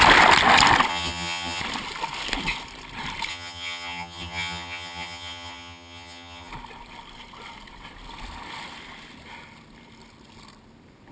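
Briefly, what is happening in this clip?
Sea-Doo 800 personal watercraft's two-stroke engine and the water around the hull.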